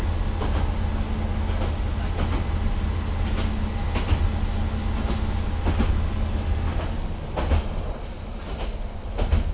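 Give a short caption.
Nissan Diesel PE6HT03 diesel engine of the Akechi 10 railcar working as the car climbs a grade and loses speed, heard from inside the car.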